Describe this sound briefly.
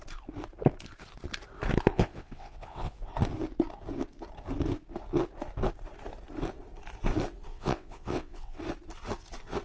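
A slab of passion-fruit ice being bitten and chewed: a continuous run of short, irregular crunches.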